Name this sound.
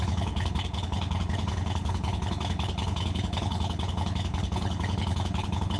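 motorcycle engine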